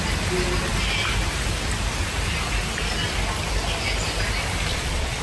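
Steady rain falling in the forest, a constant patter and hiss.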